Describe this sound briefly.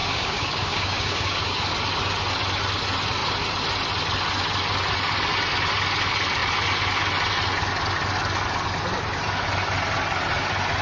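Farm tractor's diesel engine running steadily at low speed, with an even, unchanging level and no revving.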